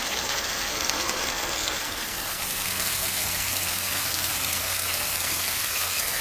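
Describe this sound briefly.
Koi pond waterfall, fed by a pump moving about 4,500 gallons an hour, with water cascading over stacked stone and splashing into the pond in a steady rush.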